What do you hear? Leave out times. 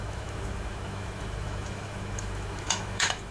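Metal spoon clinking and scraping against a serving bowl as cooked minced meat is spooned out into a baking tray.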